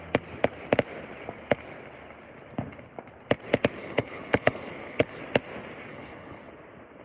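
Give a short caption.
Aerial fireworks finale: a rapid, irregular barrage of shell bangs over a continuous crackle.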